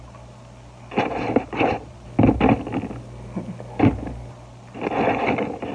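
Paper food wrapper rustling and crinkling in several bursts as fingers pick through fried chicken pieces, with a sharp click about halfway through.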